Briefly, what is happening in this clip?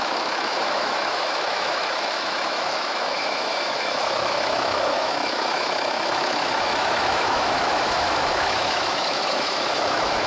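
Helicopter flying low and coming in to land close by, its turbine and rotor noise loud and steady throughout.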